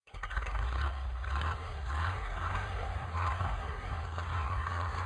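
Tractor engine running steadily, its sound heaviest in the low range, starting about a third of a second in.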